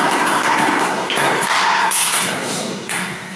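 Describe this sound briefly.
Table tennis ball being played.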